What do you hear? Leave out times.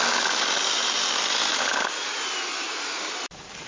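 Corded electric power saw cutting a wooden board.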